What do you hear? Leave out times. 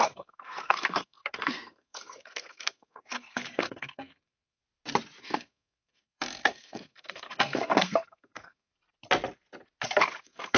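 Bamboo poles knocking, clattering and scraping against one another as they are handled and pulled from a bamboo platform frame, in irregular clusters with short gaps between them.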